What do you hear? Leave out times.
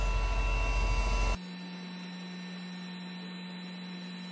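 Cordless heat gun running steadily, its fan blowing with a steady whine, while it shrinks a heat-shrink butt splice onto the wires.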